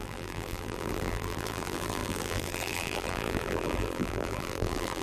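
Wind buffeting the microphone over the sound of road traffic going by, louder from about halfway through.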